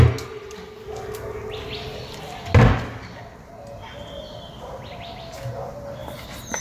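Small birds chirping outside with short high whistles in the second half. A thump at the start and one sharp knock about three seconds in are the loudest sounds.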